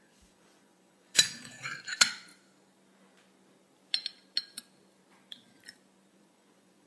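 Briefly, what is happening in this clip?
A spoon clinking against a glass bowl and a tall glass as tapioca pearls are scooped and dropped into milk tea.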